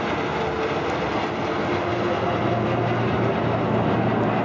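Jet aircraft engine noise: a steady, dense rush with a low hum underneath, growing slightly louder toward the end.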